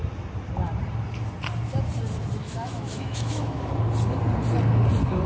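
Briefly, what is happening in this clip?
Road traffic.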